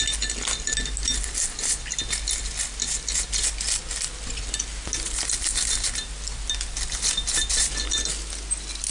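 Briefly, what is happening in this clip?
Irregular light clicks, clinks and scratchy rustles of small metal watch parts being handled at a bench while a wristwatch is worked on.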